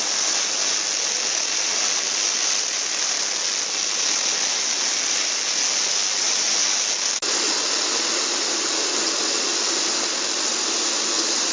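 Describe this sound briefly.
Ultrasonic cleaning machine running with a steady hiss and a high whine.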